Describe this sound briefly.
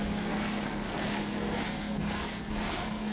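Motorboat engine running with a steady hum under the rush of water and wind on the microphone.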